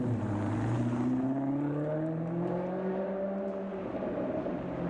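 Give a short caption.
Maserati GranTurismo V8 accelerating away.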